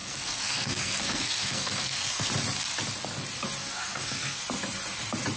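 Sliced onions sizzling in hot oil in a stainless steel kadai, stirred with a spatula that scrapes and clicks against the pan now and then. The sizzle grows louder about half a second in as the onions are turned.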